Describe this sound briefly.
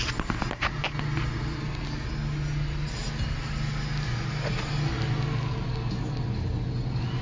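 An engine idling steadily with a low, even hum.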